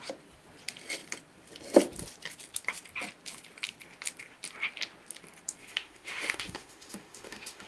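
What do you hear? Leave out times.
A tortoiseshell cat eating shredded chicken breast from a plate and off a wooden floor: irregular chewing, smacking and small clicks.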